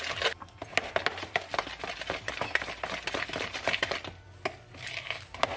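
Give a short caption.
Red velvet brownie batter being mixed by hand in a plastic mixing bowl.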